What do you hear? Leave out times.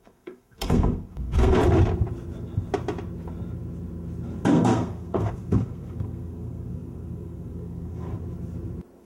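Refrigerator door being pulled open and pushed shut, with several clunks and knocks.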